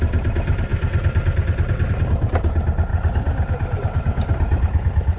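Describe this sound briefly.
Fishing boat's engine idling steadily, a fast low chugging.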